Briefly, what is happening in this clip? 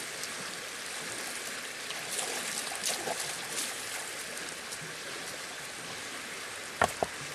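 Shallow river running over stones, a steady rushing hiss, with a few sharp clicks and knocks from sticks being handled at a campfire.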